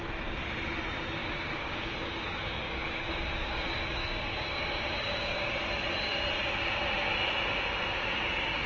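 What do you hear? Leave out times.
Boeing 787-9's GEnx turbofan engines running at taxi power as the airliner turns and rolls past: a steady jet whine with a thin high whistle.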